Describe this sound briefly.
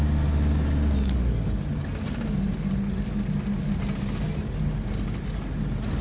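Engine and road noise of a moving vehicle heard from inside its cab.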